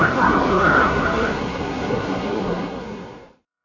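A steady wash of surf-like noise with wavering, honking bird-like calls in the first second and a half. It fades out to silence just before the end.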